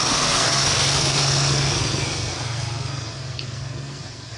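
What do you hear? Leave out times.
A road vehicle passing by.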